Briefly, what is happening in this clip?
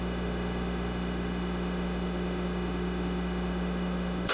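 Steady electrical mains hum with many evenly spaced overtones.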